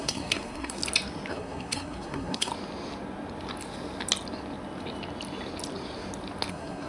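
Close-miked chewing of soft, syrup-soaked rasgulla and pantua sweets: irregular short mouth clicks and smacks, roughly one a second, over a steady low hiss.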